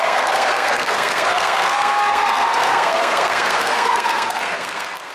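Audience applauding, with a few voices calling out over the clapping. The applause fades out over the last second.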